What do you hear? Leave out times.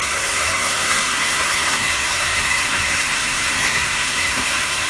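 Citroen Xsara's 1.4-litre KFW (TU3JP) petrol four-cylinder engine idling steadily.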